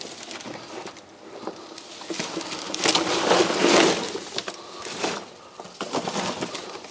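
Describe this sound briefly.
Woven plastic garbage bags rustling and scraping as they are handled and shifted, in irregular bursts with a few knocks.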